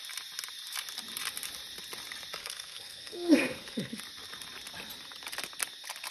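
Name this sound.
plastic wrapper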